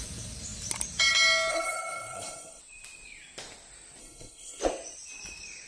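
A small bell chimes once, right after a click, and rings out over about a second and a half; a single thump follows later.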